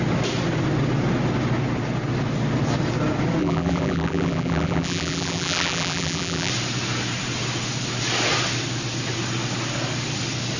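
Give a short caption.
Steady machinery hum and hiss of a fish-processing room.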